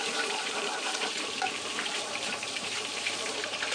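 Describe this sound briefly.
Food frying in hot oil: a steady sizzle with many small crackles.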